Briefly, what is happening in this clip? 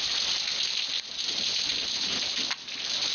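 Heavy monsoon rain pouring steadily onto a concrete patio and puddles.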